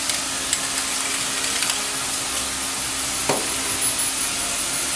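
Mushrooms sizzling steadily in a sauté pan on an induction cooktop, over a steady hum, with a few light clicks and one knock about three and a half seconds in.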